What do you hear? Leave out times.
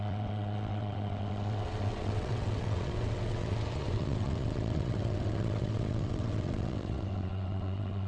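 Motorcycle engine running at a steady cruise, a constant drone.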